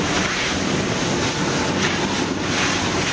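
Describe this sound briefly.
Fire hose stream spraying water onto a burning car, a loud steady rushing hiss of water hitting the car body as the flames are knocked down to steam.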